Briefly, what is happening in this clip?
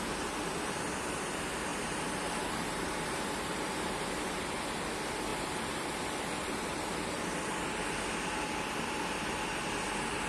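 Madrid Metro series 2000A train at the platform, giving a steady noise of its running equipment.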